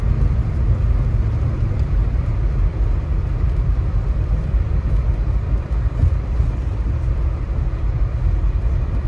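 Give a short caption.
Steady road and engine rumble heard from inside a Subaru driving at low speed along a slushy, snow-covered street.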